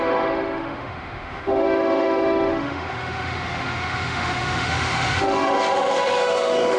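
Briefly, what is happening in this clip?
Diesel locomotive approaching with its engine running and growing louder, sounding its multi-tone air horn in the long, long, short, long pattern of a grade-crossing signal.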